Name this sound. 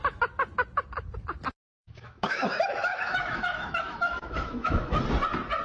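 laughter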